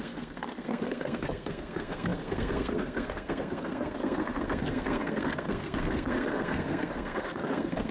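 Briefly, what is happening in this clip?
Mountain bike descending a rough, rocky trail: tyres crunching and skittering over loose stones, with the frame, chain and parts rattling and knocking over the bumps.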